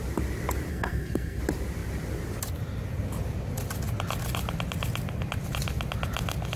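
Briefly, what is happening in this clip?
Wooden pestle pounding garlic and spice paste in a clay mortar.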